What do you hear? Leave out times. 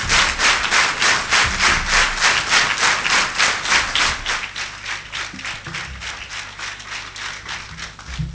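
Audience applauding a performer's entrance.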